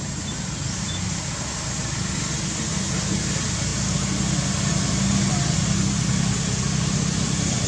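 A motor vehicle engine running steadily nearby, a low hum that grows louder about two and a half seconds in.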